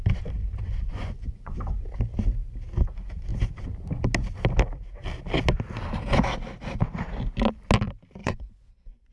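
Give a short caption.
Sea water sloshing and splashing against and inside a clear plastic kayak, with many irregular small splashes and clicks over a steady low wind rumble on the action camera's microphone.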